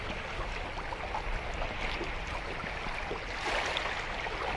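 Steady wash of fast-flowing river water lapping against a boat's hull, over a low rumble, swelling slightly near the end.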